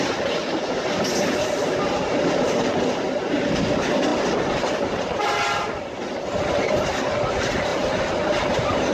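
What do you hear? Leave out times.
Electric suburban train running at speed, heard from an open window: steady wind and wheel noise with clicking over rail joints and a steady hum.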